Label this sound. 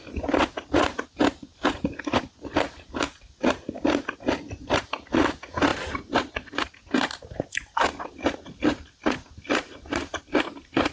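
chewing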